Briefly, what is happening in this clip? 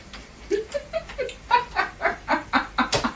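A person laughing in a quick run of short ha-ha pulses.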